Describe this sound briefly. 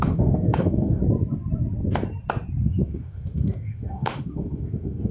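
Flat hands slapping an oiled bare back in a percussive massage.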